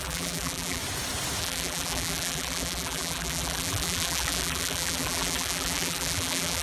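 Heavy hurricane rain pouring down steadily as an even, unbroken hiss.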